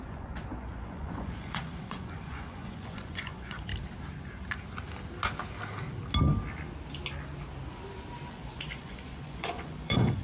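Eggs tapped against the rim of a glass bowl and cracked open: a few sharp taps, and two louder knocks, one with a brief glassy ring.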